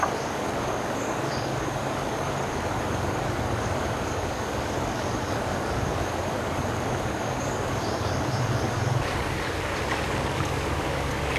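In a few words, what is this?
stream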